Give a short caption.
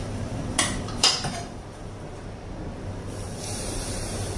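Kitchen utensils and cookware being handled: a few sharp clinks and knocks.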